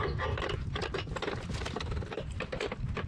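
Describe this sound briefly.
Light, irregular metallic clicks and taps from a copper air line and its fitting being worked loose by hand.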